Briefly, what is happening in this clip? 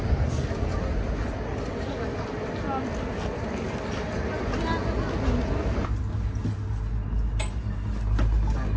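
Background voices of people talking in the open air.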